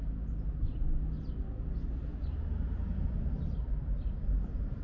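Outdoor background: a steady low rumble with faint, short chirps of small birds every second or so.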